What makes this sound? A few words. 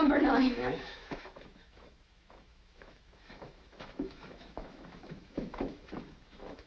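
door knock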